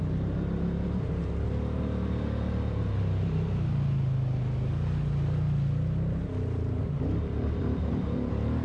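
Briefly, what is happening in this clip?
Polaris Sportsman Highlifter ATV engine running under way.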